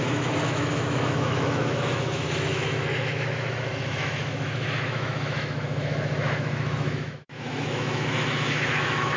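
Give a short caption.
Diesel-electric freight locomotives passing at close range, hauling a train of grain hoppers: a steady low engine drone with wheel and rail noise.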